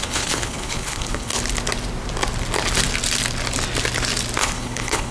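Bubble wrap crinkling faintly as an X-Acto knife picks and slits at it, with a few sharp small clicks scattered through.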